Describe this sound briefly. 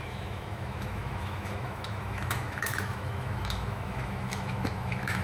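Cat crunching dry kibble from a stainless-steel bowl: irregular sharp crunches and clicks, over a steady low hum.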